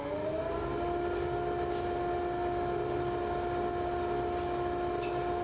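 Shop dust collector starting up: its whine rises in pitch and levels off about half a second in, then it runs steadily at full speed.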